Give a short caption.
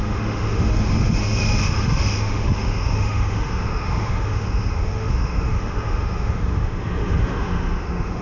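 Street noise heard from a moving bicycle: a steady low rumble of city traffic and wind on the microphone.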